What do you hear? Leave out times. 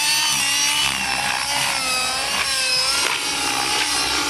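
Radio-controlled model helicopter flying aerobatics: its small engine and rotor whine continuously.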